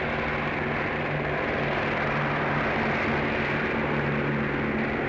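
The Short Shetland flying boat's four Bristol Centaurus radial engines droning steadily at take-off power as it races across the water. A loud, even rushing noise sits over a low, steady hum.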